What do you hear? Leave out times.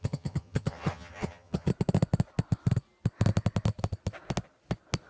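Handling noise from a phone held close to its microphone: rapid, irregular clicks, knocks and rubbing as it is moved about and pressed against fabric.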